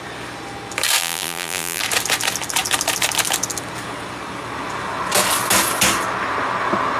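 Rapid crackling clicks for about three seconds as flattened-rice (poha) flakes are tipped from a wire-mesh strainer over a pan of hot oil. Then come three sharp knocks of the strainer, and a hiss of the oil frying that grows louder near the end.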